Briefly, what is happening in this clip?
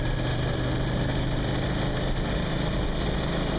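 Suzuki V-Strom motorcycle under way: a steady engine note under dense road and wind noise, the engine's pitch shifting now and then with the throttle.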